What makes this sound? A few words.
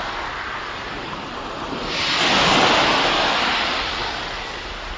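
sea waves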